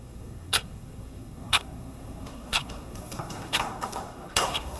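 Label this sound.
clock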